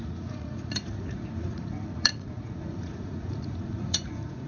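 A metal spoon stirring chunky cranberry and apple sauce in a glass bowl, over a steady low background noise. The spoon clinks sharply against the glass three times, at about one, two and four seconds in.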